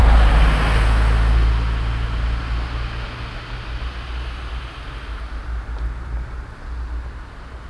refrath, in der auen, bahnübergang, schranke
morgens am bahnübergang, das herunterlassen der schranken, vorbeifahrt strassenbahn, hochgehen der schranken, anfahrt des strassenverkehrs
soundmap nrw - social ambiences - sound in public spaces - in & outdoor nearfield recordings